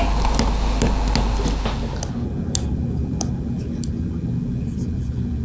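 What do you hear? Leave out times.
Small sharp clicks and taps of a watch movement and its brass movement holder being handled and turned in gloved fingers.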